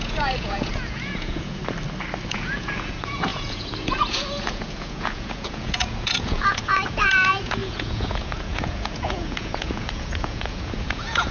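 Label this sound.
child voice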